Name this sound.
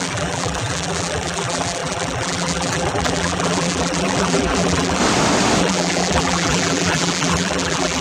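waterfall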